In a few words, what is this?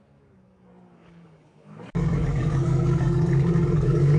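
jet ski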